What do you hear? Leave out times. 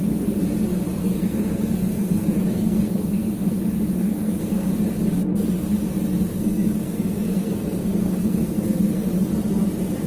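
Small gravity-feed paint spray gun hissing steadily as it sprays a base coat, over a steady low drone; the hiss breaks off for an instant several times.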